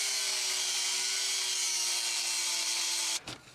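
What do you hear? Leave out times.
Angle grinder running in long steady spells, a held whine that slowly sinks in pitch, cutting into a steel bar with a thin cutoff wheel.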